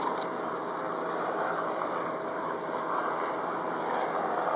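Bell 206B-3 JetRanger III helicopter in flight, its turbine engine and two-blade main rotor making a steady sound with a thin, even whine running through it.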